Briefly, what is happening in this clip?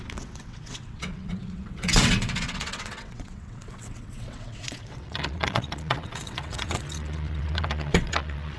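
Handling noises from the operator at a backhoe loader: keys jangling and a run of sharp clicks and knocks from the cab door and fittings, over a low steady rumble.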